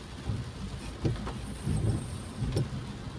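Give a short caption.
Riding in a vehicle through rain, heard from inside: a steady low road-and-engine rumble with scattered taps and knocks.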